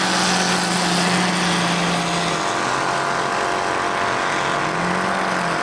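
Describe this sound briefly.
Several off-road race buggies and trucks with their engines revving hard.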